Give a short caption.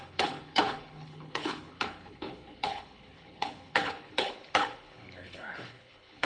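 A plastic spoon knocking and scraping against speckled enamelware pans while stirring sliced green chiles and garlic. It comes as a long run of sharp clicks and clacks.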